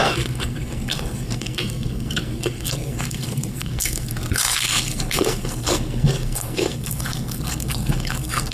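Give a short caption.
Close-miked biting and chewing of crisp fried samosas: the pastry crunches and crackles in many short sharp bursts.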